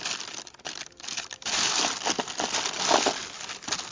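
Rummaging through parts by hand: irregular crinkling with many small clicks and rattles, loudest around two and three seconds in.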